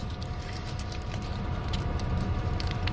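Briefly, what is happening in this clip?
Car engine idling with the air conditioning running, a steady low hum. A few small crinkles and clicks come from the paper sandwich wrapper as it is handled.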